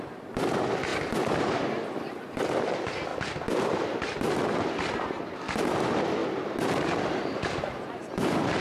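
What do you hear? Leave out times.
Aerial fireworks display.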